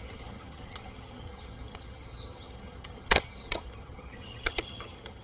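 Honeybees buzzing faintly around an opened hive, with a few light clicks and knocks from the wooden Warré hive parts being handled. The sharpest click comes about three seconds in.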